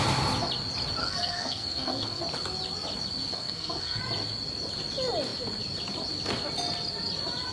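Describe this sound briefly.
Rural outdoor ambience: a steady high-pitched drone throughout, with scattered short bird chirps and chickens clucking.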